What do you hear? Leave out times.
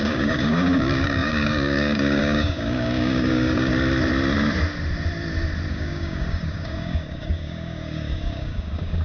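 Racing quad (ATV) engine revving hard, its pitch climbing and dropping again and again as the rider works the throttle and shifts on a rough wooded trail, with a few brief drops in engine speed where it backs off.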